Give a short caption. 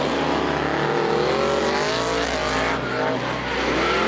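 Supercharged LS-series V8 in a BMW E93 M3 drift car, revving up and down as the throttle is worked through a smoky drift.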